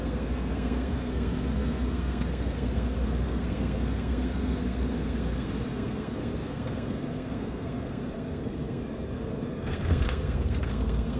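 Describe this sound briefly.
Embraer 195 landing, heard inside the cabin beside its GE CF34-10E engines.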